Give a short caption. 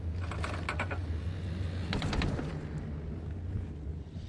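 Chairlift chair passing a lift tower.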